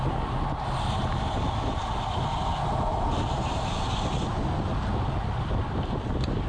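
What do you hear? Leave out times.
Wind rushing over a bicycle-mounted camera's microphone while riding at around 20 mph, a steady, loud rumble. A higher hiss swells and fades several times.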